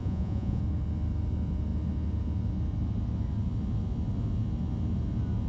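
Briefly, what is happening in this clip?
Steady cabin drone of a jet airliner in flight: a loud, even, deep rumble of engines and airflow, with faint steady tones above it.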